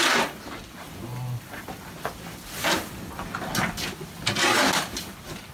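Shovels scooping and scraping cattle feed along the barn floor: two louder scrapes, one just after the start and one about four and a half seconds in, with a few lighter scrapes between.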